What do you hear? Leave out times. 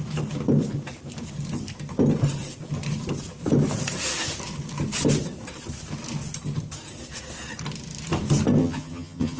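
Hand ratchet turning the bolt of a gearcase driveshaft puller.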